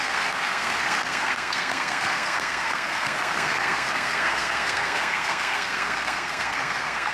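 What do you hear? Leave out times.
Audience applauding.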